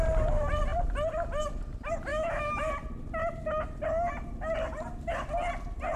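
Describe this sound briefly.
Beagles baying on a rabbit's scent track: a steady run of short, high, repeated yelping calls from several hounds.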